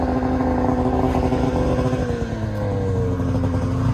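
Snowmobile engine running at steady high revs, then the revs drop off about two seconds in and keep falling.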